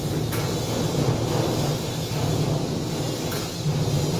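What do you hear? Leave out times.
Electric diamond chain saw for concrete running steadily, a low even rumble.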